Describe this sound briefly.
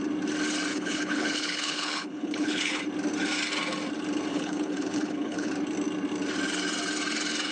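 Wood lathe spinning an off-centre oak blank while a bowl gouge cuts into it: a steady hum under a continuous scraping, rasping cut.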